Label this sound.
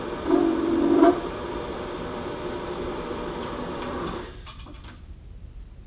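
milling machine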